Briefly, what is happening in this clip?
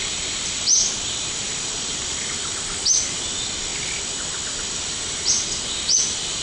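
Bird chirping.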